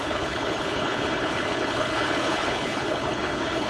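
Handheld gas torch burning steadily, a continuous even rush of flame, as its blue flame is held on one spot of a steel AK receiver to bring it to an even cherry red for a spot heat treat.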